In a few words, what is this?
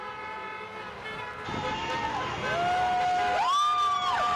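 car horn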